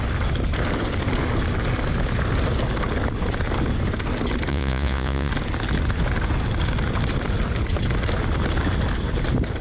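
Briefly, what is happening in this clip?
Steady rushing noise of wind buffeting a bike-mounted camera's microphone, mixed with a Santa Cruz Bronson mountain bike's tyres rolling over loose, rocky trail on a fast descent.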